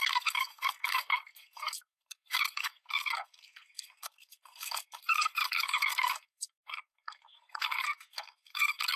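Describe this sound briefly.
Fingers rubbing and pressing black construction tape down onto the edges of a card photo frame: scratchy rubbing in irregular bursts, with short pauses.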